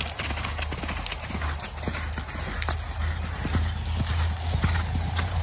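Hoofbeats of a horse cantering on sand arena footing, a steady run of repeated hoof strikes.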